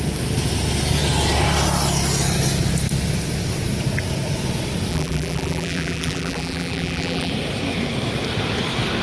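Road traffic: a steady low rumble, with a vehicle passing close by that swells to its loudest about two seconds in and then fades away.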